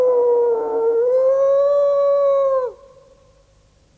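A wolf howling: one long, nearly level howl that falls away in pitch at its end, about three seconds in, leaving a faint ringing tail.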